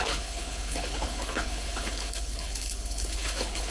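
A plastic porridge pouch being handled and cut with scissors: faint crinkles and light clicks, with a sharper click near the end as the scissor blades close on the packet.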